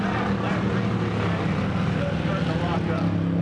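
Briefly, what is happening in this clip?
Steady drone of engines, with faint talk over it.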